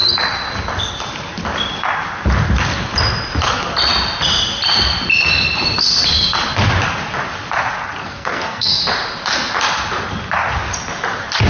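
Table tennis rally: the ball is struck back and forth between bats and table in a steady run of sharp clicks, about two a second, each leaving a short high ringing ping. A few low thuds fall in among the hits.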